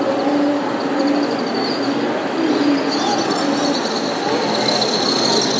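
City ambience heard from an upper-floor apartment window: a steady wash of distant traffic and street noise, with a recurring low steady tone. High chirping runs through the middle of it.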